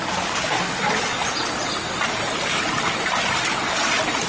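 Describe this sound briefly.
A shallow rocky stream trickling steadily.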